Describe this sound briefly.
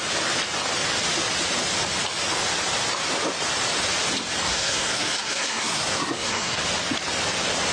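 Close-up eating sounds of a man chewing a spicy papaya salad with snails, with frequent short smacks and clicks, and a metal spoon scooping from a tray, all under a steady loud hiss.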